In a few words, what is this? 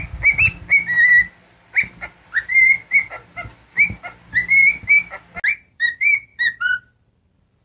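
cockatiel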